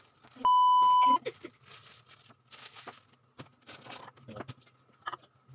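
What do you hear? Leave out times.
A steady high test-tone beep.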